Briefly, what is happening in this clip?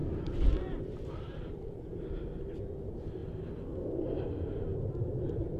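Distant voices of players and spectators on a soccer field, faint and intermittent, over a steady low rumble of wind or crowd noise.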